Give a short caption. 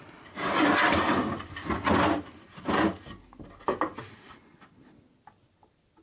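Pencil and a combination square working against a teak-board drum shell: light scratches and small clicks.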